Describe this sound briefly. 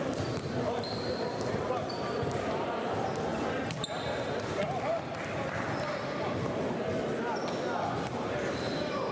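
Basketballs bouncing on a hardwood gym floor, a thud now and then over the steady chatter of many voices, echoing in a large gymnasium.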